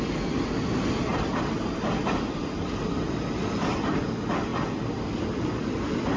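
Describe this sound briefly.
R46 subway train pulling away from a standstill.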